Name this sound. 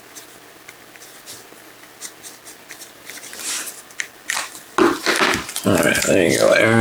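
plastic sleeve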